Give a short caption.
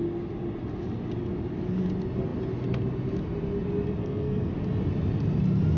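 A Boeing 747-400's four turbofan engines spool up for takeoff, heard from inside the cabin.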